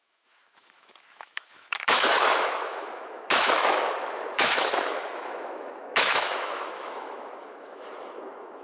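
Shotgun fired four times in quick succession, a little over a second apart, each shot followed by a long echo fading off the surrounding forest. A couple of faint clicks come just before the first shot.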